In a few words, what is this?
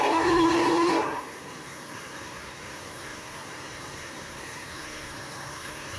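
car engine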